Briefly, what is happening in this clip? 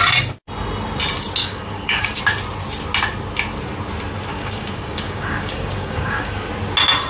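Kitchen handling sounds: scattered clinks and knocks of ingredients and utensils against a steel grinder jar, a plate and a steel pot, over a steady low hum.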